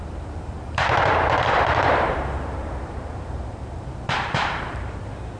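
Gunfire with echo: a rapid burst of about a dozen shots just over half a second in, then two more shots about a second and a half later.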